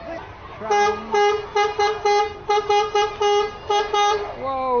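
A horn sounding at one steady pitch: one longer blast, then a rapid run of short toots, about four a second, for around three seconds.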